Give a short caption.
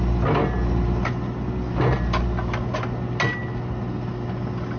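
Morooka MST600 crawler forwarder's diesel engine running steadily while its hydraulic grapple crane loads logs. Scattered sharp wooden knocks and thuds sound as logs bump and settle onto the bed.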